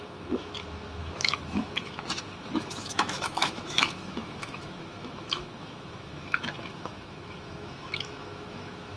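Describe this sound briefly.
Close-up chewing of crisp fried batagor dumplings.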